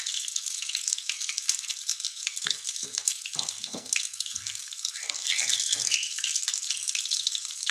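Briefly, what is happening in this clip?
Hot oil sizzling and crackling steadily as egg-coated potato patties (aloo tikki) shallow-fry in a frying pan.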